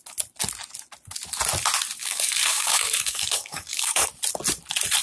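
Plastic courier mailer bag crinkling and crackling as it is handled and pulled at by hand to open it, in irregular bursts that grow louder and busier from about two seconds in.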